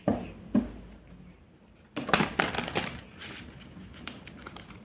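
Tarot cards being handled, with soft knocks, then a quick run of papery clicks and riffles a couple of seconds in, followed by lighter ticks.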